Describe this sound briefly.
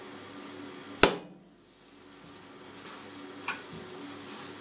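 Ball of ground chicken mince thrown down hard into a stainless-steel mixer bowl to beat it.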